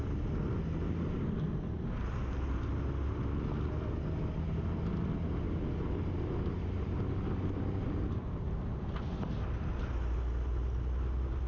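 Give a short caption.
MAN LE280B 4x4 truck's diesel engine running as the truck drives along, with road and wind noise.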